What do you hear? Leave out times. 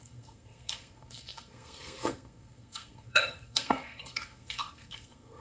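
A person chewing and sipping broth from a metal spoon, close to the microphone: an irregular string of short, soft wet mouth clicks and smacks, a few of them louder.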